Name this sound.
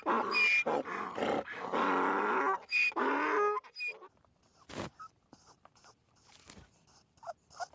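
animals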